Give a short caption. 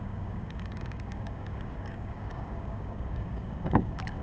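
Water lapping against a plastic fishing kayak's hull.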